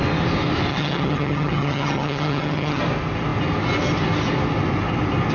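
Burning oil-well gas blowout at a wooden derrick: a steady, deep rush of fire, with a few sharp cracks through it.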